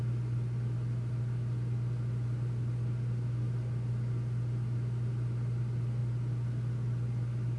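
A steady low mechanical hum, unchanging throughout, with a faint even hiss under it.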